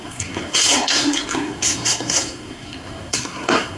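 Wet eating sounds: chewing and lip smacks as beef and rice are eaten by hand, a scattered run of short sharp clicks, the loudest near the end.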